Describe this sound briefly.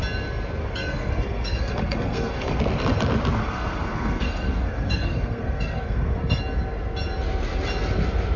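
Diesel locomotive rumbling steadily at idle.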